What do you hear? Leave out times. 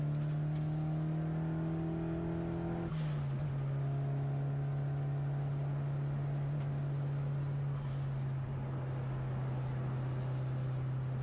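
Nissan 200SX engine heard from inside the cabin while driving: its pitch climbs slowly in gear.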